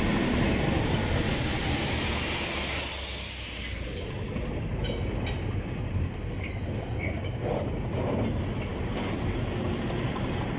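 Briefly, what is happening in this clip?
Class 37 diesel locomotives, English Electric V12 engines, running past over a level crossing.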